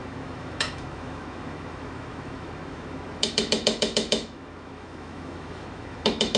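Batter-filled cake pans rapidly knocked and rattled on the counter in two quick runs of about eight knocks each, to settle the batter and shake out air bubbles. A single click about a second in.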